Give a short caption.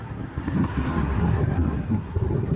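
Semi tractor-trailer's diesel engine running as the truck creeps forward at low speed: a loud, uneven low rumble with a faint steady whine above it.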